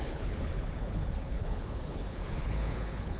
Soundscapes > Urban
Clocher Tour de L'Horloge MS - 2025 04 02 08h00 Rivesaltes
Subject : The bells in Rivesaltes, Date YMD : 2025 04 02 08h00 Location : 1 Rue du 4 Septembre Rivesaltes 66600 Pyrénées-Orientales, Occitanie, France. Hardware : Zoom H2N MS RAW mode. (I think I converted this recording in to MS stereo) Weather : Cloudy, with little to no wind. Processing : Trimmed and Normalized in Audacity. Notes : There's a street sweeper at the end there.